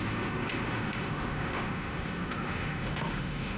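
Scattered small clicks and ticks of someone eating rice by hand, the loudest about three seconds in, over a steady low hum.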